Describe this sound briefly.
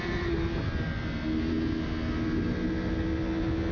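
Yamaha R3's parallel-twin engine running hard at high revs under steady throttle, its pitch stepping down and back up a few times. Heavy wind rush runs underneath.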